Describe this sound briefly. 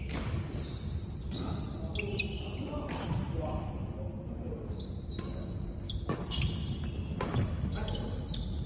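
Badminton rally in a large indoor hall: sharp racket strikes on a shuttlecock and footfalls on a wooden court, with short squeaks of rubber-soled shoes and players' voices in between.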